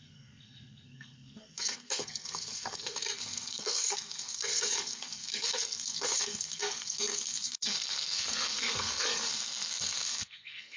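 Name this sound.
frying food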